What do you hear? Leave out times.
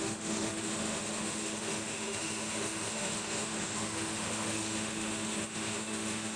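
Pork hocks deep-frying in a large pan of hot oil, sizzling and bubbling steadily over a constant low hum.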